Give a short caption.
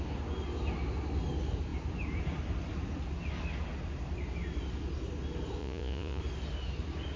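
Outdoor ambience: a steady low rumble under birds chirping and trilling.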